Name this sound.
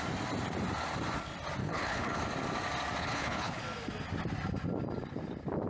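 semi truck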